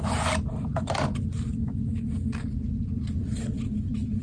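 A new deck of tarot cards taken out of its small cardboard tuck box and handled: a paper rustle at the start, a sharp click about a second in, then light, irregular clicks and taps of the cards, over a low steady hum.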